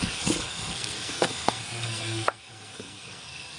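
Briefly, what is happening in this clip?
Rustling and crackling of leaves and branches brushing against the phone while pushing through dense forest undergrowth, with scattered snaps and clicks.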